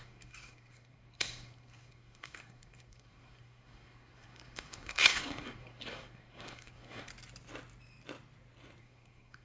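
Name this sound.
cookies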